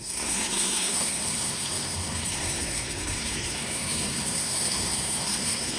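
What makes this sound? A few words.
pressure washer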